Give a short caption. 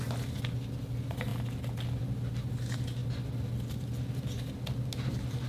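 Hands working a glossy slime with chunky chocolate-chip pieces pressed into and folded through it: many small sticky clicks, crackles and crinkling, over a steady low hum.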